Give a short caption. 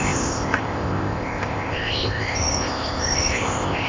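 Wild birds chirping and singing at intervals over a steady outdoor background hiss.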